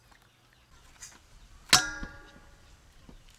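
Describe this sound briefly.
Food-preparation sounds around stainless steel bowls.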